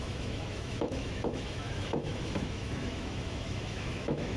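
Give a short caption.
Butcher's cleaver chopping meat on a wooden chopping block.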